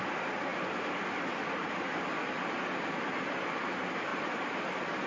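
Steady rushing cabin noise inside a Cessna Citation Encore business jet in flight: airflow and turbofan engine noise, even in level throughout.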